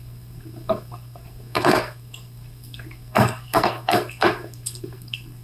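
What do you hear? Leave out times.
Metal spoon clicking against a cereal bowl while scooping up cereal and milk.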